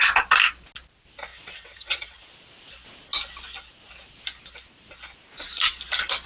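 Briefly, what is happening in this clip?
Sparse, sharp clicks and ticks over near silence.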